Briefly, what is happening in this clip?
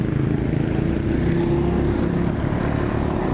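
Wind buffeting the action camera's microphone while riding a mountain bike: a loud, steady low rumble.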